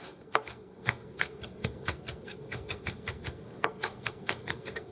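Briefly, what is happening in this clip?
Kitchen knife mincing onion on a plastic cutting board.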